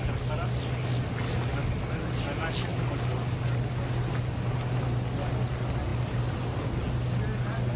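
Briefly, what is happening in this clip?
Steady low engine drone of boats on the harbour water, mixed with wind on the microphone and faint distant voices.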